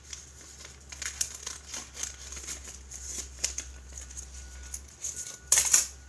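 A small homemade paper blind bag crinkling and rustling as it is handled and opened by hand, in scattered crisp rustles with the loudest burst of crinkling shortly before the end.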